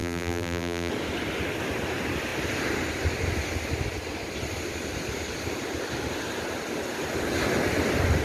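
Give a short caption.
Surf breaking on a sandy beach, a steady wash that swells and fades, with wind gusting on the microphone.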